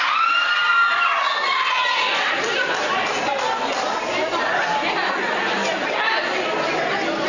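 Audience crowd chattering and calling out in a large hall, many overlapping voices with a few high shouts.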